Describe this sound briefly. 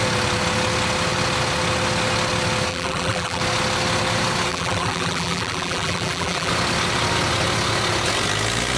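Perkins four-cylinder diesel engine of a General Power Commander tractor running at idle.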